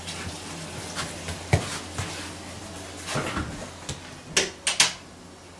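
Wooden doors being handled: a few knocks and rattles, the loudest a sharp knock about one and a half seconds in and a quick run of sharp clicks a little before four and a half seconds in.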